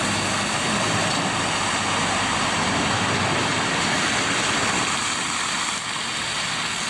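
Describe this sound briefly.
Street traffic on a slushy road: diesel trucks and cars driving past, engines running and tyres hissing through wet slush, the sound shifting abruptly a couple of times.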